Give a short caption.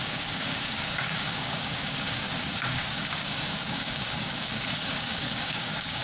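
Sliced bell peppers, carrot and onion sizzling in oil in a nonstick frying pan as a spatula stirs them, with a steady low rumble underneath. A few sharp clicks of the spatula against the pan come through.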